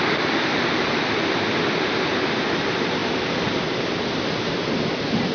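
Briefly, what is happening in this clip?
Glacial meltwater torrent rushing over boulders, a loud steady wash of water. Its level and tone shift abruptly several times.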